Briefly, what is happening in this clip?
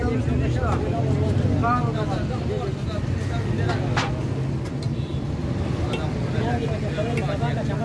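Street ambience: several voices talking over a steady low rumble of road traffic.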